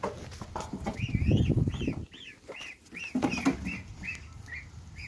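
Goslings peeping: a run of high, arched little peeps, two or three a second. A loud low rumble on the microphone comes about one and a half seconds in.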